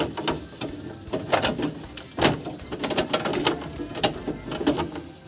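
A long screwdriver pushed through a plastic grille, clicking and scraping irregularly against metal as it works a screw loose.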